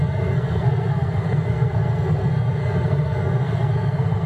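A large stacked sound system puts out a steady, loud low bass rumble during a sound check, with no clear beat.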